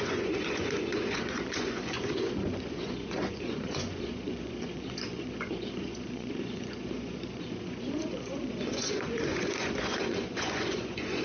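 A person chewing and crunching spicy queso crackers with tuna salad, a run of small sharp crunches and mouth clicks. The crunching is loudest about nine and a half seconds in.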